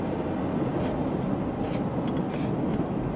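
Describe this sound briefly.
Engine and road noise inside a moving car, a steady hum from the cabin.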